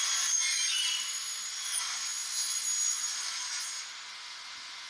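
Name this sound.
mitre saw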